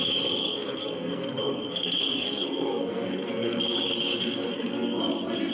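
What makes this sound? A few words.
choir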